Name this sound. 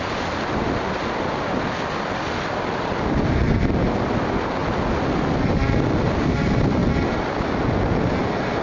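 wind noise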